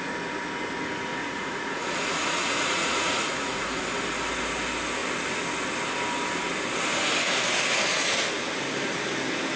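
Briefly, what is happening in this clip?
Healthdyne Quantum PSV pressure-support ventilator running.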